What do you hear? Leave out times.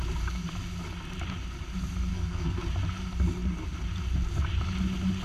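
Wind buffeting the microphone over a continuous rush of water hissing and splashing past the hulls of a Weta trimaran sailing fast. The low rumble rises and falls with the gusts and spray.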